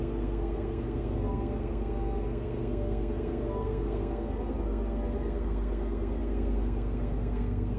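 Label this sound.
exhaust fan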